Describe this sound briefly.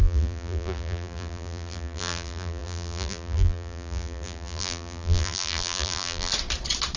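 A trading-card pack's foil wrapper being torn open and crinkled in gloved hands.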